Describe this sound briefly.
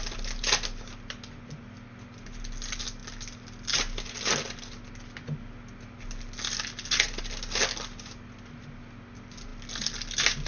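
Panini NBA Hoops trading-card packs being torn open.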